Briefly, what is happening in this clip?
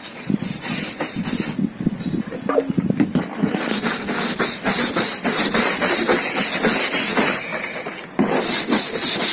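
Stiff-bristled hand scrub brush scrubbing a camper van's roof in quick repeated back-and-forth strokes.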